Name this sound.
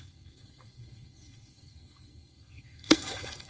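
fish splashing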